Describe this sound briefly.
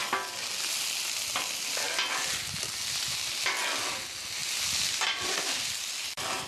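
Sliced onions sizzling in pork-fat grease on a Blackstone griddle's flat steel top, with a steady frying hiss. Metal spatulas scrape and clack against the griddle at irregular moments as the onions are tossed and chopped.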